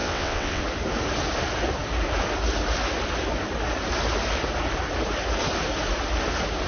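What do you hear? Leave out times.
Wind buffeting the microphone and sea water rushing and slapping along the hull of a moving small fishing boat, with a faint steady hum from the boat's engine underneath.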